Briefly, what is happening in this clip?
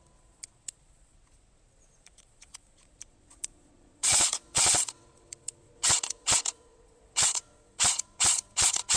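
Airsoft rifles firing.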